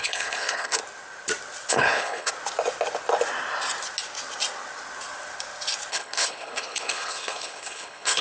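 Light, scattered metallic clicks and clinks of cut copper pipe pieces and fittings being handled, with one sharper click about a second in.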